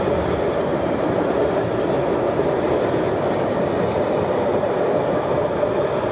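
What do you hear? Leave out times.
Loaded freight wagons of a pipe train rolling past close by: a steady, loud noise of steel wheels on rails, with some clickety-clack.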